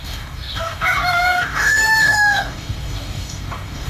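A rooster crowing once, starting about half a second in and ending in a long held note, with a fainter call near the end.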